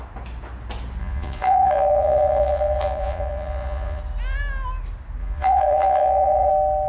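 Two-tone ding-dong doorbell rung twice, about four seconds apart, each ring a higher note then a lower one that rings on and fades. Between the rings a cat meows once.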